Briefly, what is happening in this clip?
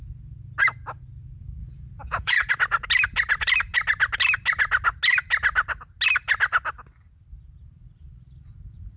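Grey francolin (teetar) calling.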